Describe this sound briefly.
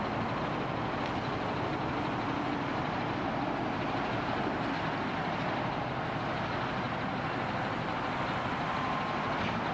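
Fire engine's diesel engine idling steadily.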